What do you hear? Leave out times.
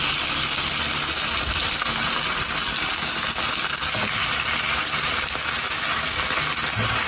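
Pork leg pieces frying in hot oil with sautéed garlic and onion in a stainless steel pan: a steady sizzling hiss, broken now and then by a sharp click or pop as pieces go in and shift.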